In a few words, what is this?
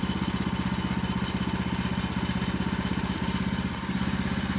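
sawmill engine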